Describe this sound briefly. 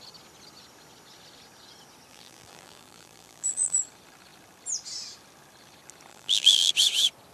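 Chickadees calling: several bursts of rapid, repeated call notes, with a few short high thin notes in between and quiet pauses separating the bursts.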